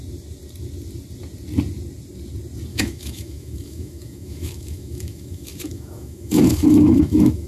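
Handling noise from hands working on an exit sign's wiring: two light clicks, then about a second of louder rubbing and rustling near the end.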